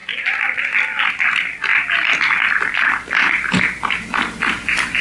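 A small congregation applauding with scattered, uneven hand claps that die away near the end.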